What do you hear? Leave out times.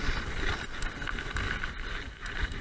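Mountain bike riding fast over a gravel track: wind buffeting the microphone and a steady rushing tyre rumble, with short knocks and rattles from the bike over bumps.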